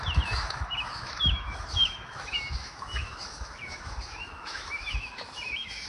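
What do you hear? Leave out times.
Birds chirping.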